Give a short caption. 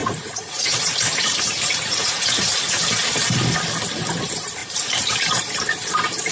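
Kitchen tap running faintly as rhubarb stalks are rinsed under it in the sink, with small knocks and splashes from the stalks.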